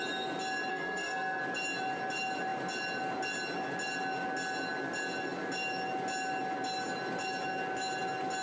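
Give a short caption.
EMD GP7 diesel locomotive's 16-cylinder two-stroke engine running steadily.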